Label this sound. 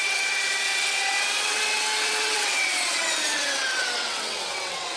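router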